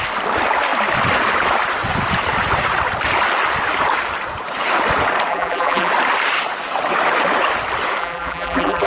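Sea waves washing onto a pebble beach: a hissing rush that swells and eases every couple of seconds, with the biggest surge near the end.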